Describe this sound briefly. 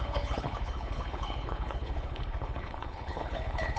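Cowbells on cattle clanking irregularly as the herd walks past, over the low, steady running of a Honda XR125's single-cylinder engine at slow speed.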